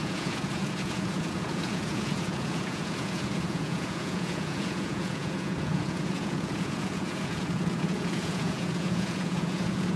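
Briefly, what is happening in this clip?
Car driving on a wet road in the rain, heard from inside the cabin: a steady engine hum under an even hiss of tyres on wet tarmac and rain.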